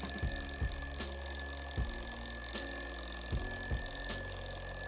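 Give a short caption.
Restored red twin-bell mechanical alarm clock going off, its bells ringing loudly and without a break.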